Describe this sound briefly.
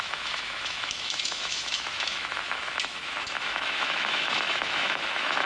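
Amplified nerve recording from a locust's DCMD neuron played through a loudspeaker.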